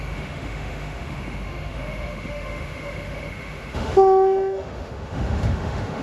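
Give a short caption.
Diesel locomotive approaching with a steady engine whine.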